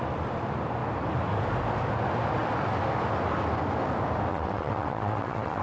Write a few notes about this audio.
Clapping was less today. But the quietness of the street is remarkable. PCM D100 from the balcony.